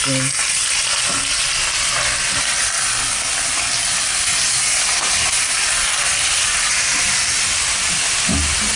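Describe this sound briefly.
Food sizzling in hot oil in a frying pan.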